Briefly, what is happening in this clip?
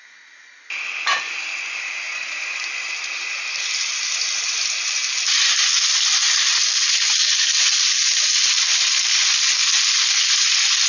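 Sliced beef sizzling in hot oil in a pan.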